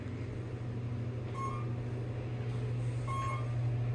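KONE machine-room-less traction elevator cab descending, with a steady low hum of the ride throughout. Two short high beeps, about a second and a half apart, come as the car passes floors.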